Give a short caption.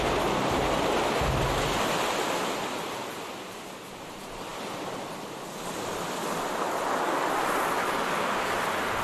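Ocean surf.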